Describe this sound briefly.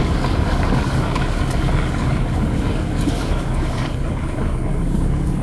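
A car driving slowly, a steady low rumble of engine and tyres.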